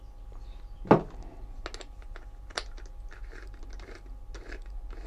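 Handling sounds of a steel four-jaw lathe chuck and its chuck key: scattered light metal clicks and taps with some rustling of cardboard packaging, the sharpest knock about a second in.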